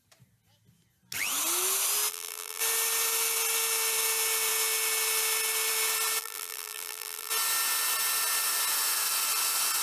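Electric plunge router switched on about a second in. Its motor whine rises quickly to speed, then runs steadily and loudly.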